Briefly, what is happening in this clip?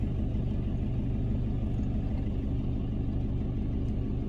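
Heavy diesel truck engine idling steadily with a low, even rumble, and a few faint clicks over it.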